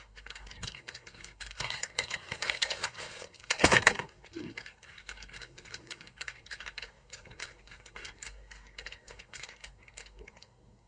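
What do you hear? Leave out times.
Small screwdriver tightening the last screws into an HP Omen X 2S laptop's bottom panel: a run of light, quick clicks and ticks.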